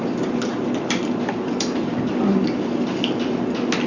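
Eating at a table: scattered small clicks and taps from a plastic dip cup, plates and chewing, over a steady low room hum.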